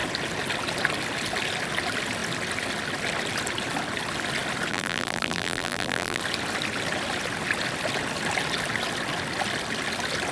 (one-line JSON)
{"title": "Rte de Lovettaz, Saint-Jean-d'Arvey, France - La Doriaz", "date": "2014-03-14 16:00:00", "description": "A l'écoute de ce petit torrent de montagne qu'est la Doriaz .", "latitude": "45.60", "longitude": "5.98", "altitude": "589", "timezone": "Europe/Paris"}